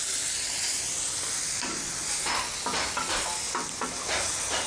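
Onion-tomato masala with ground spices sizzling in oil on a large flat tawa as it is stirred. From about two seconds in, quick repeated scraping strokes against the tawa sound over the sizzle.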